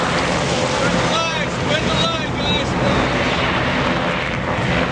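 Landing craft engines running in a steady low drone, with wind on the microphone. Several voices call out briefly about one and a half to two and a half seconds in.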